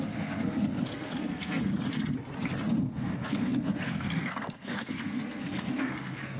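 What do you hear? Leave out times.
Mountain bike rattling and rumbling steadily as it descends a rough downhill trail.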